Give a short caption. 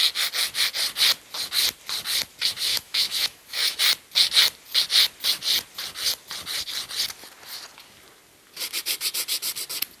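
Hand nail file rasping back and forth over a set acrylic nail extension to shape it.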